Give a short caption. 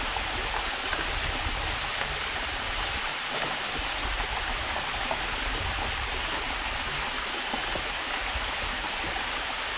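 Steady rushing of running water.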